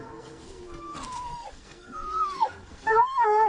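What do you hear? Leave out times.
Hunting hounds baying and whining in a string of long, wavering cries that bend in pitch.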